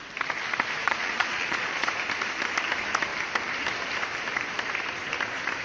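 Audience applause: many hands clapping in a dense, steady patter that swells in just after the start and eases slightly toward the end.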